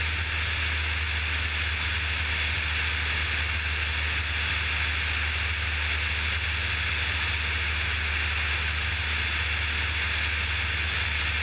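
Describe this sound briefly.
Piper Warrior's four-cylinder Lycoming piston engine and propeller running steadily on approach to landing, mixed with a constant hiss of airflow over the outside-mounted camera.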